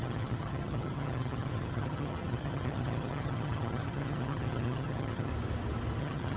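Steady low engine rumble with a faint hum, running evenly with no breaks.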